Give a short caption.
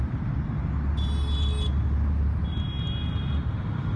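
Heavy road traffic: cars and motorcycles passing close by with a constant low rumble of engines and tyres. Vehicle horns honk several times through it, mostly short toots.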